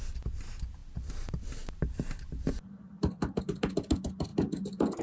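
Kinetic sand crunching and crackling in rapid small clicks as a wooden tool presses into moulded pieces. It drops off briefly a little past two and a half seconds in, then comes back denser and grows loudest near the end.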